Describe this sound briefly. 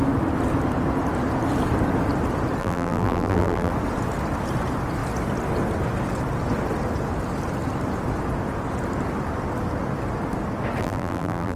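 Moving river water, a steady rushing, under a low drone of traffic crossing a bridge.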